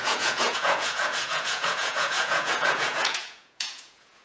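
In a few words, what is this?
hand saw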